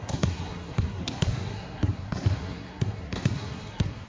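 Volleyball bounced repeatedly on a wooden sports-hall floor by the server before serving, a quick series of dull thuds.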